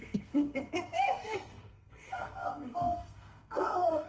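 A toddler laughing in short, high, breathy bursts, with brief vocal sounds between.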